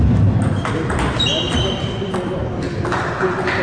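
Table tennis rally: a run of sharp clicks as the celluloid-type plastic ball strikes rackets and table, with a short low thump just after the start and a brief high squeak about one and a half seconds in, over the murmur of voices in a large hall.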